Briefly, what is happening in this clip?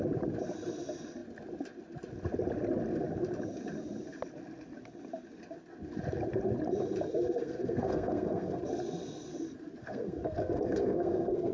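Scuba regulator breathing heard underwater: a short hiss on each inhale.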